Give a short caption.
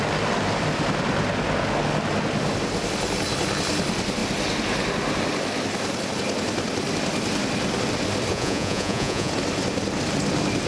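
Marine Corps UH-1 Huey and AH-1 Cobra helicopters hovering and moving low close by: loud, steady rotor and turbine noise.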